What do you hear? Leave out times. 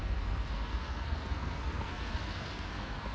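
Street traffic.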